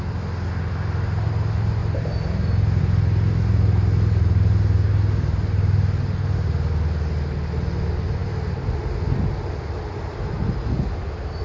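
A low rumble that builds over a few seconds to a peak about three and a half to four and a half seconds in, then slowly fades.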